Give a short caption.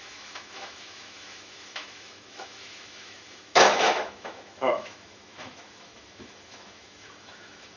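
Diced potato frying in olive oil in a pan on the stove, a steady faint sizzle.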